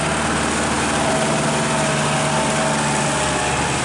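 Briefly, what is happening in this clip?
Kubota tractor's diesel engine running steadily as it pulls a rotary tiller through a flooded rice paddy.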